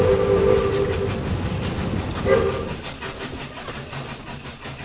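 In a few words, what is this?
steam train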